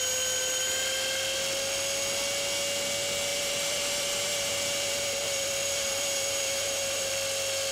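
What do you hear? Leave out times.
Motor and propeller of a small radio-controlled plane, heard from a camera mounted on the airframe.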